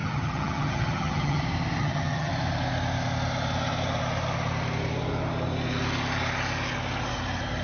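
2S19 Msta-S tracked self-propelled howitzers driving past close by. Their diesel engines give a steady low drone, with the rolling noise of their tracks on the road.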